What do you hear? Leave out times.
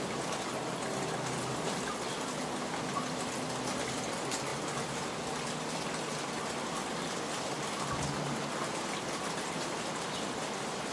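Rain falling steadily, with scattered drops tapping close by.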